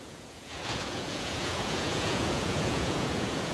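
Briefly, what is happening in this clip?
Ocean surf: waves breaking and washing.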